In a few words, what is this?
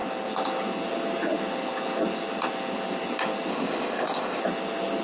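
computer mouse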